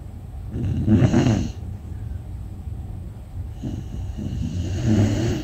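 Sleeping dog snoring: two long snoring breaths, the first about a second in and the second starting about four seconds in and lasting about two seconds.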